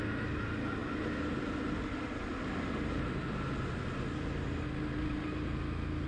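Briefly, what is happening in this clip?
Dual-sport motorcycle engine running at low revs while riding slowly.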